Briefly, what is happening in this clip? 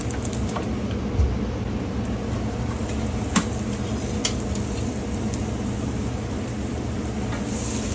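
Charcoal grill sizzling over a steady low rumble.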